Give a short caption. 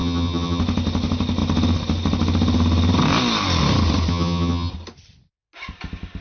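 Suzuki DR-Z400's single-cylinder four-stroke engine idling steadily through a Scorpion exhaust.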